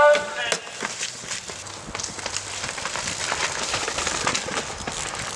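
A held shout ends within the first second. A downhill mountain bike then passes on a dirt forest trail: tyres skidding and crackling over dirt and roots, with sharp clicks and rattles from the bike.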